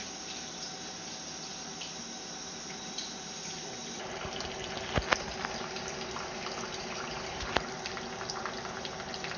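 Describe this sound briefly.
Water running steadily from a metal hose into a film developing tank, a continuous rushing flow as the film is washed, with a few sharp knocks and some clatter from the tank being handled.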